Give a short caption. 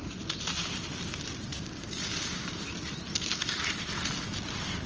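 Dry, gritty soil lumps being crushed and crumbled between the hands, with a crackling crunch and loose grains trickling down in a few spells, over a steady low rumble.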